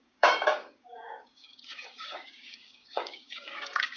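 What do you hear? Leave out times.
Wooden spoon stirring rice, peanuts and water in a metal pot, giving wet sloshing and scraping in irregular strokes.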